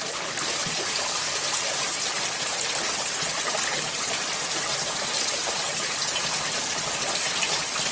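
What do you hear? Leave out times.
Water running steadily from a hose into a plastic basin and spilling over its rim onto the board below.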